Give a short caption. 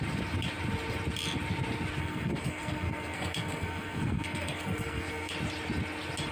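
Kitchen knife slicing pointed gourd directly on a stone countertop.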